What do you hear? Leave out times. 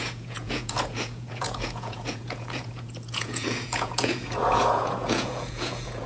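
Crunchy breakfast cereal being chewed: many small crisp crunches of Cinnamon Toast Crunch squares, churro pieces and vanilla Chex in milk, spoonful after spoonful.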